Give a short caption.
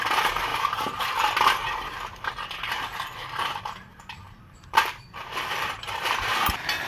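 Metal spanner working the mounting bolts of a truck diesel engine's starter motor.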